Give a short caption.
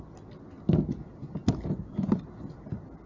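Irregular knocks, clicks and rattles of fishing gear being handled against a plastic kayak, with a few louder thuds.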